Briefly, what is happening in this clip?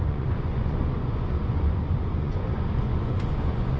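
Electric express train running at speed, heard from inside the passenger cabin: a steady rumble of wheels on rail.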